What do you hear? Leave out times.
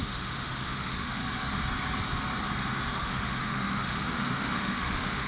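Multihog CX75 tool carrier's diesel engine running steadily under load while its front-mounted Trimax Stealth 340 rotary mower deck cuts grass. A low, even engine note with a steady hiss above it.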